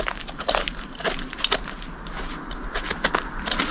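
A knife scraping and trimming the dirty stem base of a freshly picked king bolete: irregular crisp scratches and small crunches, with two sharper ones, one under a second in and one near the end.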